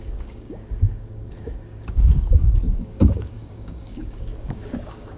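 Dull thumps and knocks on a small fiberglass boat as someone moves about the deck while fighting a hooked fish, with a cluster of heavy thumps about two seconds in and the loudest single knock about a second later.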